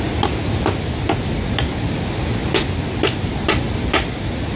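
Eight sharp blows in two runs of four, about two a second, with a pause of about a second between the runs, over a steady background hiss.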